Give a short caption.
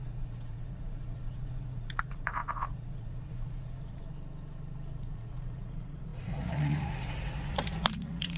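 A car engine idles steadily while its tyre crushes plastic toys filled with slime, giving clusters of sharp plastic cracks and crackles.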